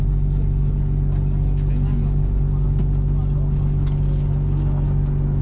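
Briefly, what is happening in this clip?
Inside a BTS Skytrain car: a steady low rumble and hum, with an electric motor whine that falls slowly in pitch as the train slows into a station.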